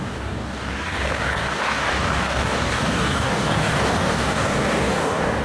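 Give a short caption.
Sea waves breaking and washing up over a pebble beach.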